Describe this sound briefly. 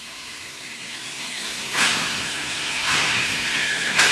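Workshop noise.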